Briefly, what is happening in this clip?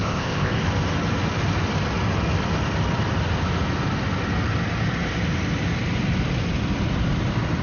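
Yanmar AW82V rice combine harvester running steadily, a continuous engine and machinery noise with no breaks.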